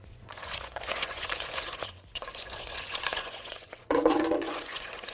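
Ice cubes and frozen berries tumbling and clattering into a plastic blender jar, a dense run of clicks and rattles. About three and a half seconds in, a steady humming tone takes over for a second or so.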